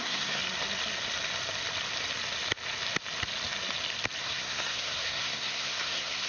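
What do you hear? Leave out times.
Marinated rui (rohu) fish pieces frying in hot oil in a frying pan: a steady, loud sizzle throughout.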